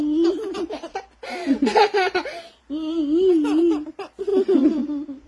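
Baby laughing in several bouts of high, wavering giggles with short breaks between them.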